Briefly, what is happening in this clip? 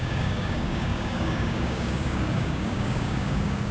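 Steady city street noise of road traffic running.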